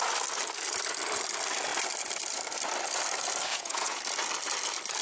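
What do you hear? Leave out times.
Hard plastic wheels of a Fisher-Price toy push walker rolling over a gritty paved path, a continuous grinding rattle.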